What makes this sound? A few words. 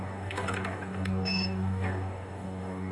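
RC transmitter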